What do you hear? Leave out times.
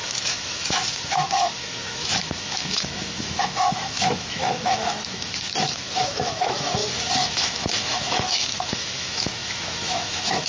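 Cleaver knocking irregularly on a chopping board as a slab of cured pork is sliced.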